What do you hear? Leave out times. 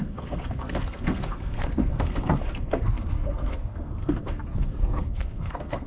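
Small waves lapping and slapping against a bass boat's hull in quick, irregular knocks, over a low wind rumble on the microphone.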